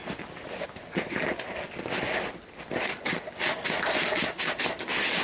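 Paper inner sleeve holding a vinyl LP sliding out of a cardboard gatefold record jacket, with quick crinkling and rustling of the paper that is busiest over the last few seconds.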